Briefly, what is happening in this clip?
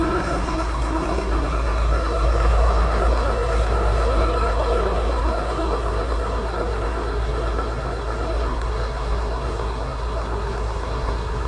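Diesel engines of heavy fire-rescue trucks running steadily, a deep rumble with no siren.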